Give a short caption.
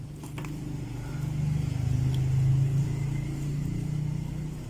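Glossy slime being stretched and pulled by hand.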